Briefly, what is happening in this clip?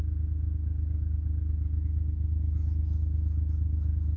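A steady low machine hum runs throughout.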